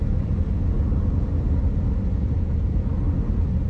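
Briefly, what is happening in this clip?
Car driving at a steady pace: a constant low rumble of engine and road noise that does not change.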